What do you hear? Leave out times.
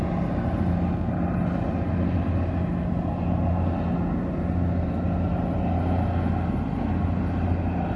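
Engines of a large passenger river launch running at speed, a steady low drone with the rush of its bow wave.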